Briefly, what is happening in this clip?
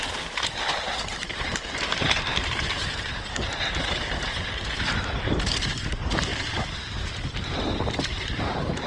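Downhill mountain bike ridden fast down a rough trail: wind rushing over the microphone, with a dense run of knocks and rattles from the bike over the ground.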